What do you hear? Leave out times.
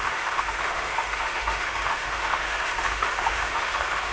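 Hot oil sizzling and bubbling steadily in a frying pan as battered oysters and tara sprouts deep-fry for tempura, with fine crackling.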